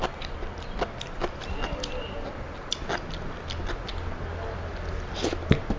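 Close-up chewing and moist mouth clicks of a person eating rice by hand, mixed with soft squishing as fingers work the rice on a brass plate. The clicks are irregular, with one sharper click about five and a half seconds in.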